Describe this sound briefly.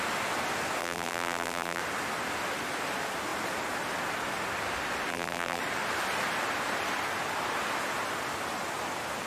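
Wind blowing through a field of tall grass.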